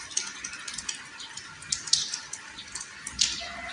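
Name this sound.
rain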